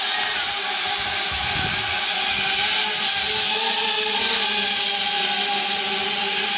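Wing delivery drone's many small electric rotors whirring steadily overhead, a high hiss over a steady two-note hum, growing slightly louder as the drone descends closer.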